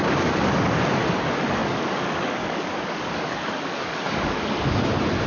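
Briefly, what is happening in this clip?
Small ocean waves washing and breaking over a lava-rock shoreline, the surf swelling and ebbing in slow surges.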